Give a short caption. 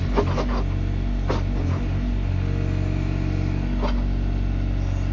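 Mini excavator's diesel engine running steadily under working load while its bucket digs and scrapes through soil and stones.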